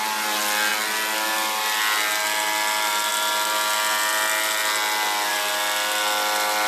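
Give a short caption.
Electric benchtop planer running, its motor whine wavering slightly in pitch as a softwood board feeds through the cutters.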